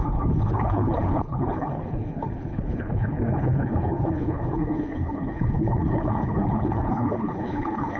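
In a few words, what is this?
scuba bubbles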